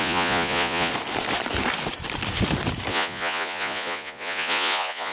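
Plastic grocery bag and snack packets crinkling and rustling as hands rummage through them. The low rumble thins out about halfway through.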